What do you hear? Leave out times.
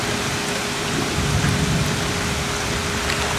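Steady heavy rain during a thunderstorm.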